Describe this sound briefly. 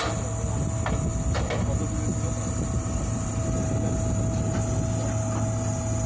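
Komatsu PC270 excavator's diesel engine running steadily under load while lifting and swinging a GRP pipe section.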